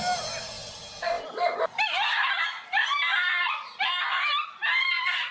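A dog barking in repeated bursts while it tackles a stuffed toy tiger. A harsher, buzzy cry lasts about a second and a half near the start.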